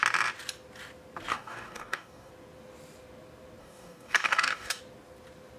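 3D-printed PETG print-in-place pliers clicking and clattering as the handles are worked and the plastic gears turn: three short bursts of rapid plastic clicks, near the start, about one and a half seconds in and about four seconds in.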